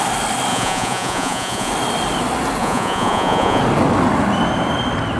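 Steady rushing noise of a bicycle race bunch and its following vehicles passing, with a high beep of about half a second repeating roughly every second and a half.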